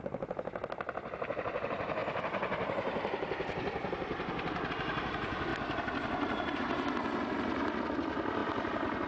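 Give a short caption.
A Chinook helicopter's twin rotors and turbines running loudly.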